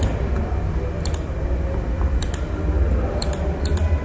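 Computer mouse button clicking in quick pairs, about four pairs spread over the few seconds, over a low steady hum.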